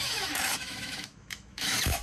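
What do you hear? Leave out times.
Cordless drill/driver running in several short bursts, each winding up and slowing down, as it spins bolts in on a small engine.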